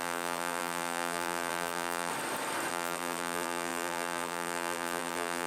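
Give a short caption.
Metal lathe running steadily while a boring bar cuts the inside of a pipe.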